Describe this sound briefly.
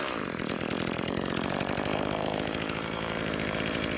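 ECHO CS-2511T top-handle two-stroke chainsaw revving up and running at high speed while cutting a cottonwood limb.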